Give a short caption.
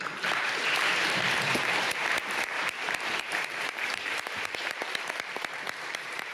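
Audience applauding.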